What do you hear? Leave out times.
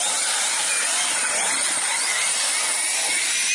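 Large-scale Losi radio-controlled buggy running and revving as it drives over slushy snow, a buzzing motor sound.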